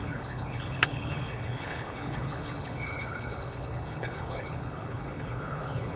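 Small birds chirping and trilling in the woods over a steady low background hum, with a single sharp click about a second in.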